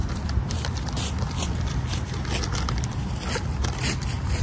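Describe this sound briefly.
Plastic bag crinkling and crackling off and on in a hand, over a low steady rumble.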